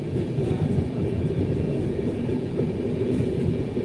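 Indian Railways passenger express coach rolling along the track, a steady low rumble of wheels and running gear heard from the coach's doorway.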